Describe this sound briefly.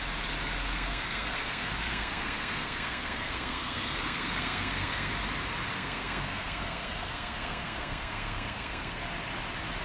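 City street traffic on a wet road.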